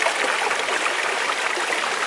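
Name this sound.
river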